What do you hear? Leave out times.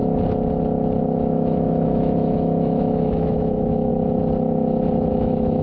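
Motorcycle engine running at a steady cruising speed, with a low rushing rumble underneath.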